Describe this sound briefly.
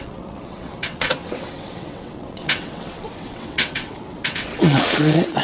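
Small metal parts of a clutch pedal box and servo linkage being handled and fitted: scattered clicks, clinks and light knocks.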